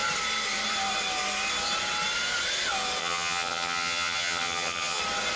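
Craftsman V20 cordless stick vacuum running on carpet with its brush roll on: a steady motor whine over a rushing airflow hiss, the whine rising and dipping slightly in pitch now and then.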